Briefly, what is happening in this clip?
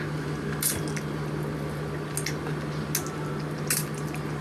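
A person eating grilled chicken by hand close to the microphone: scattered lip smacks and chewing clicks, about a dozen, over a steady low hum.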